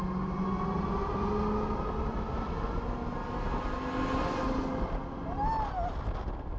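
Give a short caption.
Mondlift fairground ride running loudly.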